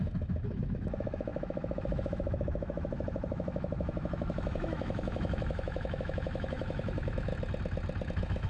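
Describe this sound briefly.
Fishing boat's engine running steadily with a fast, even beat, under men's voices.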